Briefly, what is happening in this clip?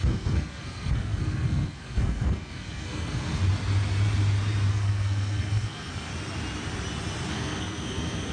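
Shockwave jet truck's jet engines running with a high whine while the afterburners are pulsed in a rapid string of loud bursts, a flame show.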